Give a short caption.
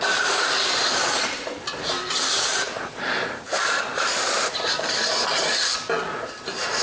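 Nylon bottle brush scrubbing in and out of the oil-gallery holes of an air-cooled Porsche engine crankcase, mixed with short sprays of solvent from an aerosol can.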